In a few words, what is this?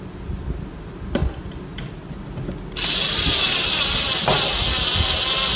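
cordless drill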